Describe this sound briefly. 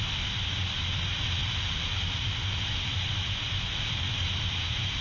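Motorcycle cruising at a steady speed: its engine's low drone mixed with the rush of wind, even in level and pitch with no revving or gear changes.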